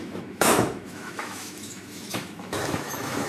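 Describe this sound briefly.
Large cardboard TV box being handled and shifted: rustling and scraping of cardboard.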